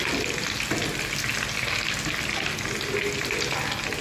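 Breaded potato-and-egg kababs shallow-frying in hot oil in a pan: a steady sizzle with scattered crackling pops.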